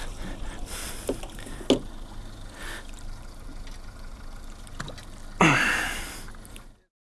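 Wind and water noise on an open fishing boat, with a few sharp knocks as a gaffed mahi mahi is hauled aboard. A brief falling gasp-like voice sounds about five and a half seconds in, then the sound cuts out abruptly.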